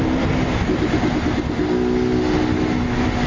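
Motorcycle engine running under way, its note holding steady and then shifting up or down in steps, over a steady rushing noise of wind and road.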